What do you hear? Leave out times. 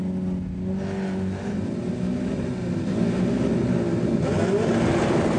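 Car engine revving and holding a steady high pitch.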